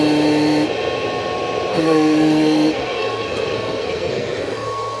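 Power supply and four-pill CB amplifier humming steadily under load twice, for about a second each time the radio is keyed, the sign of the 50 amp supply struggling to feed the amplifier. A spoken "hello" comes with each keying, and a cooling fan whirs throughout with a thin steady whine.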